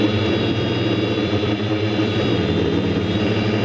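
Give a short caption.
DJI F550 hexacopter's six electric motors and propellers hovering close to the onboard microphone: a loud, steady multi-tone buzz.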